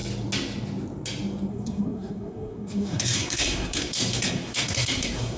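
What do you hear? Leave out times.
A dog's claws scratching and tapping against the glass front of a snake terrarium.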